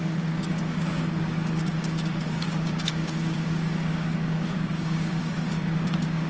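Scattered light clicks and taps of small parts and tools being handled during RC car assembly, over a steady low hum.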